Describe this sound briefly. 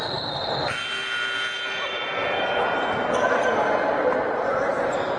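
A basketball being dribbled on a hardwood gym floor during a game, with voices around the court and the whole sound echoing in the large hall.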